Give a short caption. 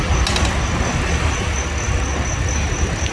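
Steady low rumble of wind and road noise while riding a bicycle along a city street.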